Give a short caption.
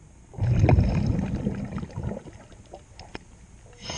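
Underwater sound of a diver breathing through a regulator.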